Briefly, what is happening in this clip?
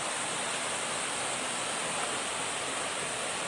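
Muddy flash-flood water rushing steadily down a street.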